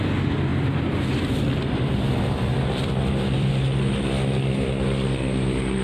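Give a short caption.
A motor engine running steadily close by.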